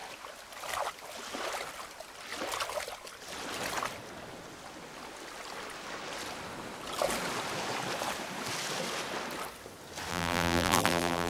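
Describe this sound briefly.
Sea water sloshing and breaking surf as a Komodo dragon swims and wades ashore through the waves.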